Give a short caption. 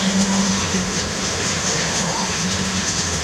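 Steady trickling and splashing of rainwater after a storm, runoff still running and dripping, with a few sharp drip-like ticks and a faint low hum underneath.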